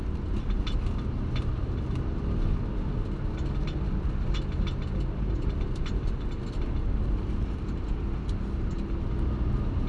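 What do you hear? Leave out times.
A car driving along a road, heard from inside its cabin: a steady low rumble of engine and tyre noise.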